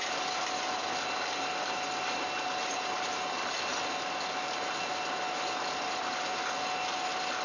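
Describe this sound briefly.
Cab noise of a running EMD SD40-2 diesel locomotive: a steady drone with a steady whine and a few knocks.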